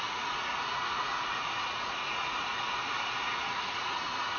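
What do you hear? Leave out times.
Handheld hot-air blower running steadily, held over fresh screen-printing ink on a t-shirt to dry it; an even rushing hiss with no change in speed.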